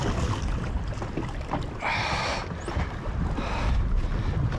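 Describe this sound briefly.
Wind buffeting the microphone on a small open boat, a steady low rumble.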